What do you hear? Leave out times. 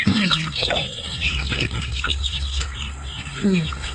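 A brood of young chicks peeping loudly and continuously in a rapid stream of short high chirps.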